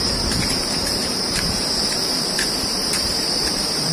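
Insects singing in a steady, high-pitched buzz that does not break, with a few faint clicks over it.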